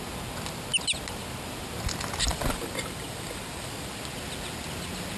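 Small birds feeding at a plastic seed feeder right by the microphone: scratchy pecking, with a cluster of sharp clicks and knocks a little after one and a half seconds in. Two very short high chirps come about half a second in.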